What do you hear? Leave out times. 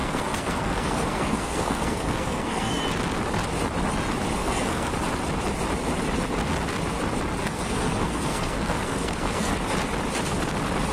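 Steady road and wind noise from a moving vehicle, with wind rushing over the microphone.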